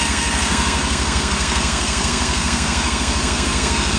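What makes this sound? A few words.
sawmill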